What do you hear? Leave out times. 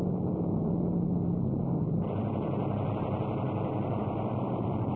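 Steady drone of bomber aircraft engines on an old optical film soundtrack.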